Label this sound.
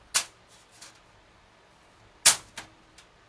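PC case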